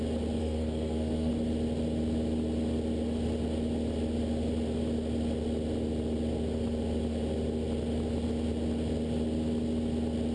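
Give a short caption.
Cessna 172SP's four-cylinder Lycoming IO-360 engine and propeller running at a steady cruise setting in flight: a loud, even drone with a strong low hum, its pitch not changing.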